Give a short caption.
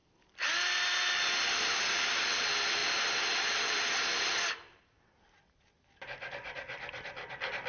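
Oak being shaped by hand with quick, repeated scraping strokes.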